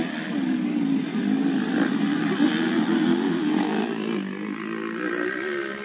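Motocross bike engines racing, their pitch rising and falling constantly as the riders work the throttle. The sound eases off a little near the end.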